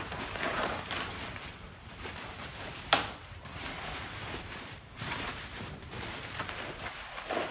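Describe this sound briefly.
Plastic bubble wrap rustling and crinkling as it is pulled and unwound from a bundle of golf irons.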